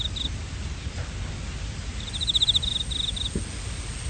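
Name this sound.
cricket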